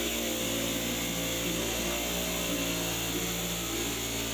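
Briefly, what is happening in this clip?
Angle grinder with a cut-off disc running steadily as it cuts through thin sheet metal.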